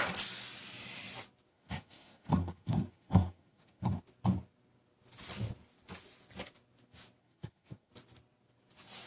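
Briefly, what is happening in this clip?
Felt-tip marker tips, held between the fingers of both hands, tapping and scratching on a large sheet of paper. Rapid taps with a dull thud in each.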